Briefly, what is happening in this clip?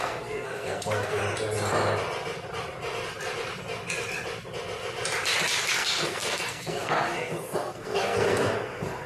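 Aerosol spray paint can being shaken, its mixing ball rattling and clinking inside the metal can in several bouts.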